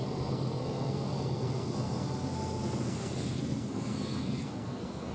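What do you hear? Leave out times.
Two Class 56 diesel locomotives.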